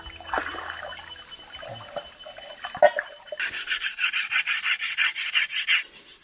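Machete blade scraped quickly back and forth across a tree trunk's bark, a fast rasping at about seven strokes a second starting about three and a half seconds in, easing off near the end.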